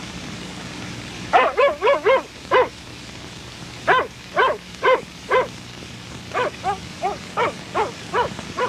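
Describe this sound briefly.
A dog barking repeatedly.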